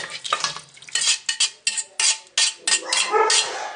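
A metal utensil scraping and clinking against a metal pot and a mesh strainer as braised short ribs and vegetables are scooped out. Liquid splashes at first, then from about a second in comes a quick, irregular run of sharp clinks.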